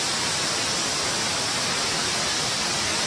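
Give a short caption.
Thousands of Chinese string firecrackers laid over the ground exploding together, the bangs so dense that they merge into one continuous, loud, even crackling noise that holds steady throughout.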